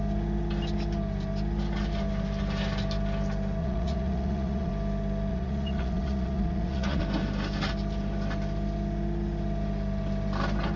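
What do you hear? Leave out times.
Yanmar excavator's diesel engine running steadily, heard from inside the cab, with higher hydraulic tones coming and going as the arm and bucket move.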